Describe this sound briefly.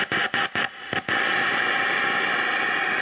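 Loud static hiss from a Philco Predicta television's speaker, cutting out suddenly for a moment many times at irregular intervals.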